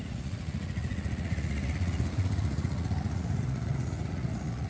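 Motor vehicle engine running with a steady low rumble, a little louder in the middle.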